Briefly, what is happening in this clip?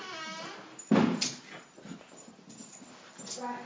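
A Yorkshire terrier and a cavachon playing, giving short whines and growly vocal noises.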